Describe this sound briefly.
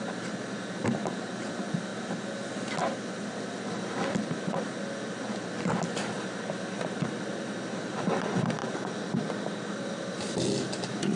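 Handling noise from a phone camera being picked up and repositioned on a desk: scattered sharp clicks and knocks at irregular intervals.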